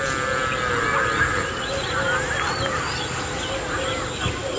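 Many birds chirping and calling over one another, with one longer drawn-out call in the first second and a half and a steady high-pitched hum underneath.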